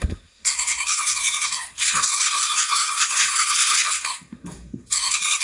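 Squeaky plush dog-toy squirrels squeezed rapidly, giving long runs of fast, high-pitched squeaks on one note in three or four bursts, the longest lasting about two and a half seconds.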